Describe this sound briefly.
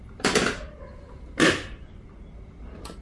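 Mechanical clunks from a Nakamichi 600II cassette deck's piano-key transport and cassette door as the tape is ejected, taken out and the door shut.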